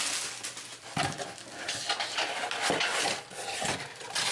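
Cardboard scraping and rubbing with several sharp knocks as a boxed product is slid out of a cardboard shipping carton and handled.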